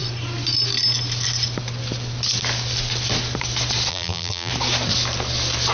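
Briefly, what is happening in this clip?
Tiny Yorkshire terrier puppy moving about on a blanket in a box: rustling, scratching and light tapping.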